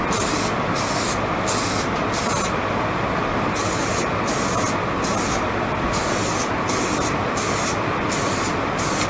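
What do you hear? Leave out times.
Aerosol spray paint can hissing steadily as a dark base coat is sprayed onto a plastic cooler.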